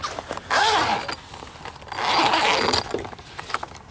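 Zipper on the fabric side window panel of a pop-up camper tent being unzipped in two long pulls, the first just under a second in and the second about two seconds in, with fabric rustling between them as the panel is opened.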